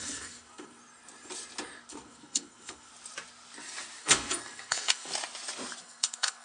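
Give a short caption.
A stainless band clamp on a PVC drain pipe being tightened with a small hand driver: uneven spells of quick clicking and scraping as the worm screw turns.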